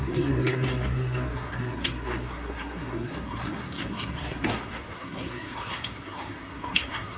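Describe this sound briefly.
A person chewing and smacking their lips while eating, giving irregular sharp wet clicks.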